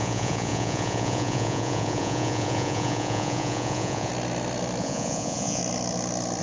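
Turbocharged Mahindra 585 four-cylinder diesel tractor engine running steadily under load, with a rotavator churning through the soil behind it.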